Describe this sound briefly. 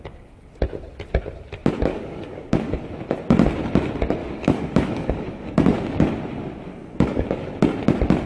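Aerial fireworks shells bursting in a rapid barrage.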